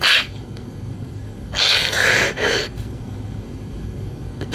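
A man crying between words: a sharp sniff, then a shaky sobbing breath about two seconds in, and another sniff near the end.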